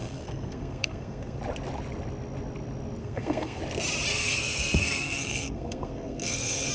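A hooked salmon splashing and thrashing at the surface beside the boat: two bursts of splashing, the first about four seconds in and the second near the end. Under it runs the low steady hum of the boat's motor.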